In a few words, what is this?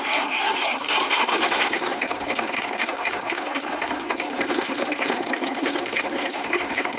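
tractor engine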